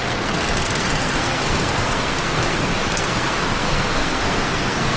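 Steady, even rushing noise with faint high ticks during the first half; it stops abruptly just before the end.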